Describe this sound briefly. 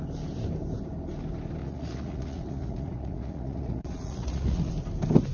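SsangYong Rexton Sports Khan pickup driving slowly over gravel, heard from inside the cab: a steady low engine and tyre hum.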